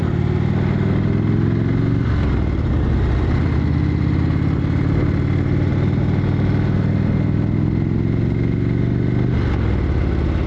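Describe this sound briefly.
2015 Indian Roadmaster's Thunder Stroke 111 air-cooled V-twin running on the move.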